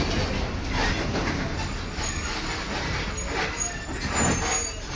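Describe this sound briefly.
Passenger train running on the rails, with a dense rumble and sharp wheel clicks over rail joints that grow quieter and sparser as it slows into a station.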